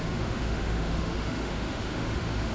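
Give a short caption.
Room tone of a hall whose standing crowd is keeping a minute of silence.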